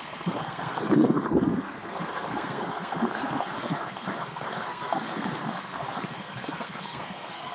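Old male lion chewing and tearing at a warthog carcass: irregular crunching and tearing sounds, loudest about half a second in.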